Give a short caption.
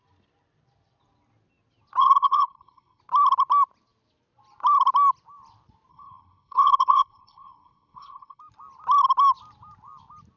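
Zebra dove (perkutut) cooing.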